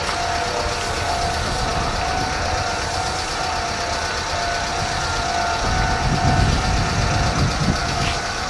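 A vehicle's steady running hum with a constant whine, and a low rumble that swells about five and a half seconds in and eases off near the end.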